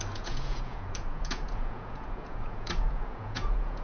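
Irregular sharp clicks and taps of needles picking at brittle dalgona honeycomb sugar candy on plates.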